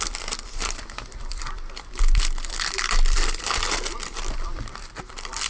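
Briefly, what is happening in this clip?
Plastic trading card pack wrapper being torn open and crinkled by hand, an irregular run of crackles and rips.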